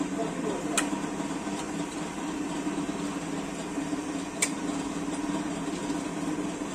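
Steady background machine hum with two short metallic clicks, about a second in and again about four and a half seconds in, from a hand tool working at an engine's flywheel.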